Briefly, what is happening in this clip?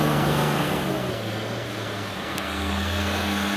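Off-road 4x4 engine working hard under load, its revs rising and falling repeatedly.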